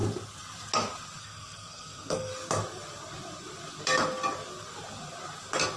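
Chicken pieces sizzling in oil in a metal karahi, with a metal spoon stirring and clinking sharply against the pan about six times.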